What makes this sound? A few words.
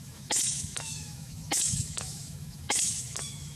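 air rifle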